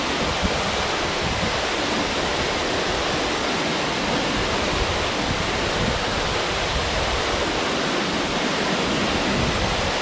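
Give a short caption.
A waterfall's steady rush of water falling into its plunge pool.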